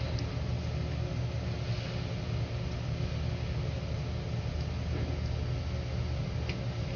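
Steady low mechanical hum of running equipment, with a few faint clicks as the wires and lever-tab connector are handled.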